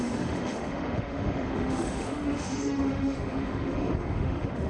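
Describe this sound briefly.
DB Class 140 electric locomotive hauling flat wagons loaded with rails, rolling past over the tracks: a steady rumble and rattle of wheels, with drawn-out tones that waver slightly above it.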